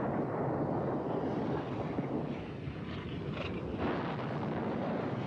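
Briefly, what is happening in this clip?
Mount Etna erupting.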